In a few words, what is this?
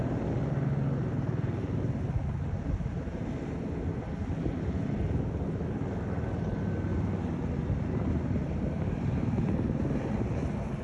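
engine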